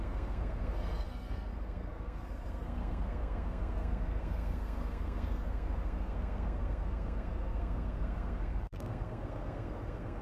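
Diesel engine of a Hungarian-built D1 diesel multiple unit idling steadily with the train standing, a heavy low rumble, with a few brief high whines coming and going in the first half. The sound drops out for an instant about eight and a half seconds in.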